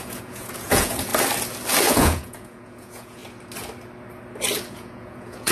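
Cardboard packaging and a plastic-wrapped rolled diamond-painting canvas handled and set down on a countertop: a few separate knocks and rustles, the loudest a deep thump about one and a half seconds in and a sharp knock near the end.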